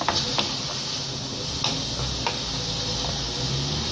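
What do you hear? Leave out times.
A spatula knocking and scraping against a frying pan while chopped cabbage and carrots are stirred: a handful of sharp, irregular clicks.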